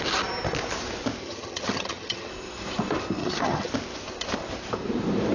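Stacked paper sheets rustling and flicking as a hand leafs through them in a drawer: faint, irregular soft flicks and rustles.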